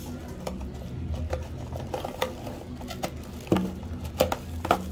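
Bubble wrap crinkling and a cardboard box rustling as a wrapped folding knife is handled and drawn out of the box, with irregular crackles, the sharpest a little over three and a half seconds in. A steady low hum runs underneath.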